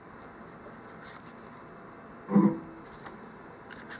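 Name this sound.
paper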